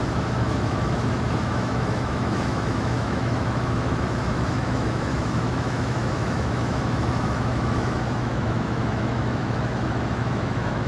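Steady low hum with an even hiss from shop machinery or ventilation, unchanging throughout; the hand-turned rotisserie makes no separate sound above it.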